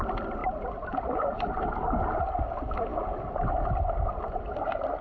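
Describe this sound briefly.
Muffled sea water sloshing and gurgling around the camera, in slow surges, with scattered small clicks and low thumps.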